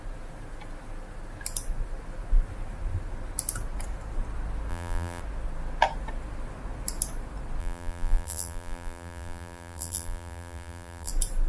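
Computer mouse clicking, single clicks and quick double clicks every second or two.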